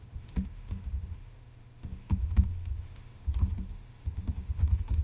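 Typing on a computer keyboard: irregular keystroke clicks in quick runs, with dull thumps underneath, busier in the second half.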